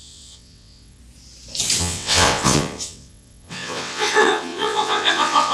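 A single dull thud about two seconds in. From about four seconds in, people's voices follow.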